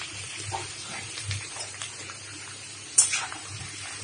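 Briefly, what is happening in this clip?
Chopped onions, capsicum and chillies frying in oil in a metal kadai with a soft, steady sizzle.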